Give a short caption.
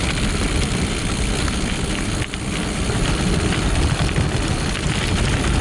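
Mountain bike ridden fast over a dirt and gravel trail: a steady rumble of tyres on the loose surface with many small knocks and rattles, and wind rushing on the camera microphone.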